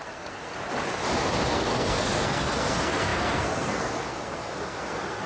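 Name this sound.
waves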